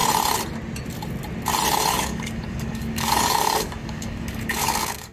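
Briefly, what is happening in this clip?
Hand-worked metal ratcheting and chain rattle on a chain-hung truck rear-axle differential, in even, repeated strokes.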